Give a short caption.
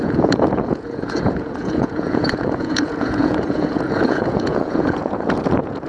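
Bicycle ride noise picked up by a camera mounted on the bike: a rough rumble from the tyres on the asphalt with frequent sharp knocks and rattles as it rides over bumps.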